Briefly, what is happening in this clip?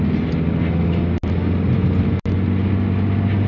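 Mitsubishi Lancer's carbureted four-cylinder engine and road noise droning steadily inside the cabin while driving, with its carburetor freshly overhauled.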